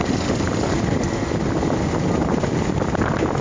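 Wind buffeting the microphone over the steady running of a fishing boat's engine, with a few light ticks.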